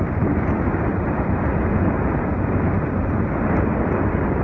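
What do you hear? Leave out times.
Steady rumble of a vehicle driving along a road: engine and road noise heard from on board, with no change in pace.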